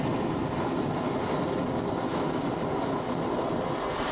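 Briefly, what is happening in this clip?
Steam locomotive No. 29's boiler blowdown valve open, blasting hot boiler water and steam out the side in a loud, steady rush. This is a blowdown, which purges sediment from the boiler.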